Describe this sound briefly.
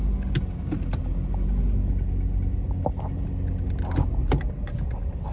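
A 2010 Chevy Cobalt's four-cylinder engine idles steadily, with scattered clicks and clunks from the automatic gear selector being moved. The engine idles in gear while the car does not move: the transmission is dead.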